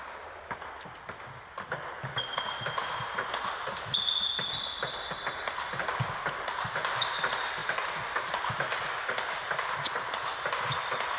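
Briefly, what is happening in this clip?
Table tennis multiball drill: balls being fed and struck in quick succession, a dense, rapid clicking of bats on balls and balls bouncing on the table.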